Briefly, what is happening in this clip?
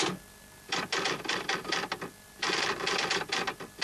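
Typewriter keys striking in quick runs of clicks, with short pauses between the runs as words are typed out.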